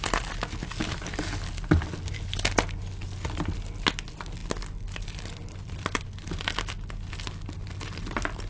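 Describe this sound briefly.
Hands crushing and crumbling a glitter-coated block of green-dyed gym chalk: a steady stream of crunches and crackles, with louder snaps now and then as pieces break apart.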